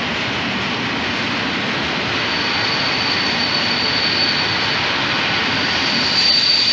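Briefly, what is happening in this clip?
An electric-hauled container freight train passing close by, with a steady rumble of wheels on rail.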